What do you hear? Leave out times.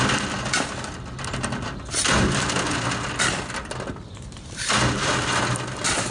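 Shovelfuls of rocky soil thrown onto a wooden-framed wire-mesh sifting screen, stones rattling down the mesh while the fine soil falls through.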